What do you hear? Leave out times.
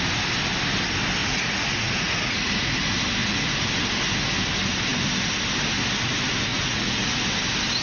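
PVC pipe extrusion line running: a steady din of factory machinery with a low hum.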